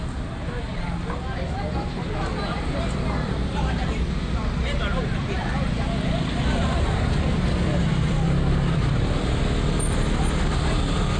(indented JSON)
{
  "title": "Datong St., Shalu Dist., Taichung City - A variety of vendors",
  "date": "2017-01-19 10:12:00",
  "description": "Traditional markets, Very noisy market, Street vendors selling voice, A lot of motorcycle sounds",
  "latitude": "24.24",
  "longitude": "120.56",
  "altitude": "16",
  "timezone": "GMT+1"
}